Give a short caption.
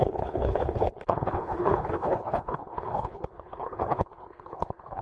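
Muffled rush and churn of a stream's flowing water heard underwater through a camera's waterproof housing, with scattered small clicks and knocks.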